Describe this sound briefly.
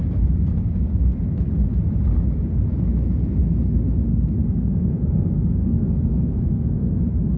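Cabin sound of a Boeing 737-900 landing.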